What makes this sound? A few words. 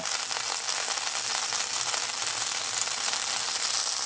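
rain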